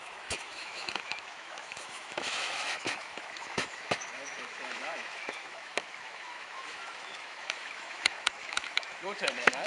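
Shallow creek water running steadily, with scattered sharp clicks and taps over it.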